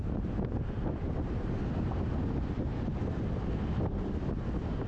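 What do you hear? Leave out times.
Steady wind rush on the microphone of a motorcycle moving at speed, with the bike's running and road noise beneath it.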